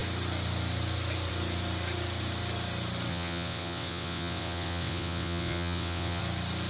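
Steady, loud machine-room drone of a supermarket refrigeration rack's compressors running, a low hum with a hiss on top and no change in level.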